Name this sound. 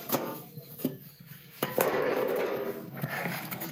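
baking tray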